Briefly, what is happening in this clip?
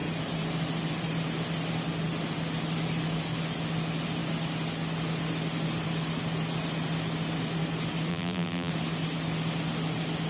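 Flour-mill machinery running with a steady, unchanging hum, over the hiss of wheat grain streaming from a spout onto a heap.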